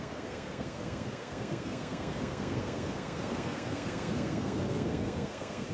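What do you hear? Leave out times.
Ocean surf washing over and cascading off rocky shoreline shelves.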